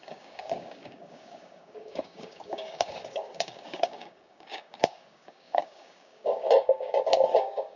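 Small, newly lit campfire of damp sticks with irregular sharp crackles and snaps as the wood is moved about on it, and a louder muffled scuffle of handling about six and a half seconds in.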